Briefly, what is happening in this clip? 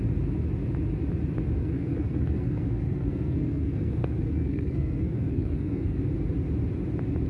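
Steady, low-pitched cabin noise of a Boeing 737 MAX 9 on approach, heard from a window seat inside the cabin: engine and airflow noise that does not change.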